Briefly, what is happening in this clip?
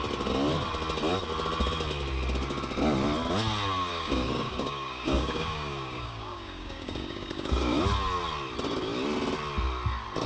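Gas Gas EC 250 two-stroke dirt bike engine revved hard in repeated short throttle bursts, its pitch rising and falling over and over.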